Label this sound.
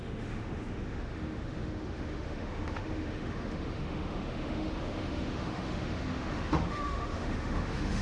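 helicopter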